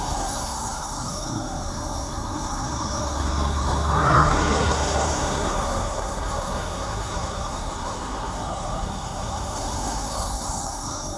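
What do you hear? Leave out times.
Align T-REX 500 electric RC helicopter flying figure-eight passes.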